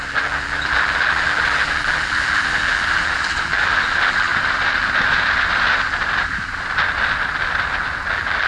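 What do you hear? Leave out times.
Honda X4 motorcycle's 1284 cc inline-four engine running on the move, its pitch climbing several times as the bike accelerates.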